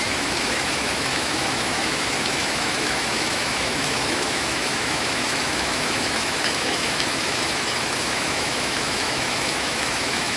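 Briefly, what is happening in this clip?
Heavy rain falling steadily on wet stone paving, with runoff dripping off a roof edge and splashing onto it: an even, unbroken hiss of rain.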